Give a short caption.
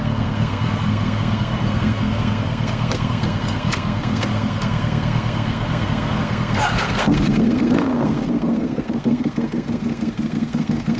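Motorcycle engine idling.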